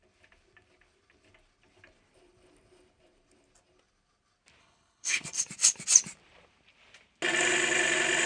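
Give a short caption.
Hiss of a pressurised nozzle blowing chips out of the freshly tapped bore of a steel part held in a lathe collet.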